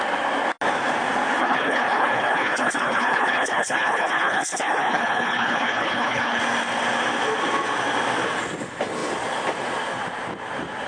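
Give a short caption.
Electric passenger train with double-deck coaches passing at close range.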